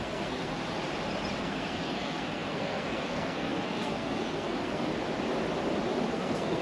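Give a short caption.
Steady rushing background noise with no distinct events, heaviest in the low-mid range.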